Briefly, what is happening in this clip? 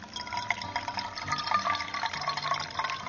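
Hot water poured in a thin, steady stream from a collapsible camp pot into a paper drip-bag coffee filter, trickling and splashing onto the grounds.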